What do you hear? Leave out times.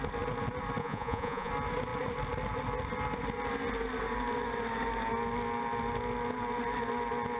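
Racing outboard motor on a tunnel race boat running at steady high revs, its pitch easing off and picking back up a couple of times.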